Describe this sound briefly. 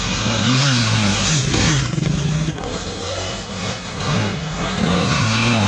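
Dirt bike engine revved in repeated bursts.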